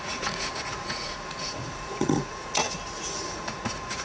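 Small paintbrush stirring and scraping acrylic paint in a plastic palette well, a light scratchy sound, with a soft knock about two seconds in and a sharp click shortly after as brushes are handled against the palette. A faint steady high tone runs underneath.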